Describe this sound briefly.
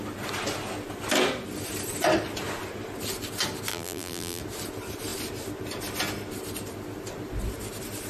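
Scattered clicks, knocks and rubbing of a screwdriver and hands working on the metal covers and parts of a Xerox wide-format printer, over a steady low hum. A few sharper knocks stand out.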